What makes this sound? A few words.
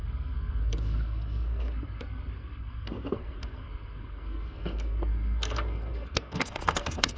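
ratchet wrench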